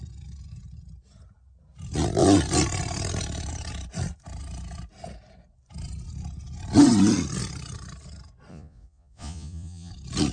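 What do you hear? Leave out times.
Tiger roaring.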